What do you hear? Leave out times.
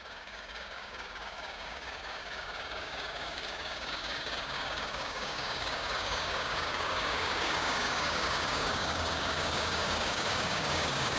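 Beyer-Garratt AD60 articulated steam locomotive 6029 approaching along the track.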